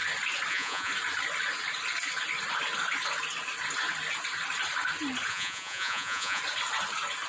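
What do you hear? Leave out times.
Steady rushing noise like running water.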